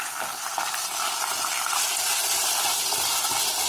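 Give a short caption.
Raw shrimp sizzling in a small saucepan while being stirred with chopsticks.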